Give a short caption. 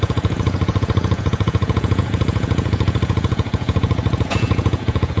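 A vehicle engine running steadily at low revs, an even low throb that holds at the same level throughout.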